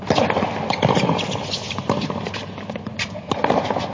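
Tennis ball bounced on a hard court before a serve: a series of sharp taps at uneven intervals over a light background hum.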